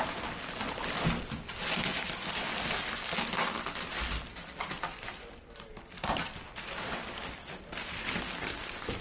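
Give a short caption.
Bubble wrap and packing paper crinkling and rustling as wrapped items are handled and lifted out of a cardboard box.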